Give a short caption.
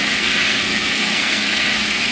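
Small electric food processor running steadily, puréeing smoked eggplant with yogurt.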